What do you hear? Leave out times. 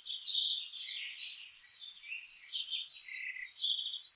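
A chorus of several songbirds singing at once, dense overlapping high chirps and trills with hardly a pause.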